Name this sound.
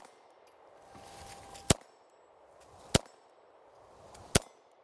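pistol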